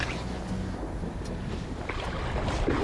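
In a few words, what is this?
water splashing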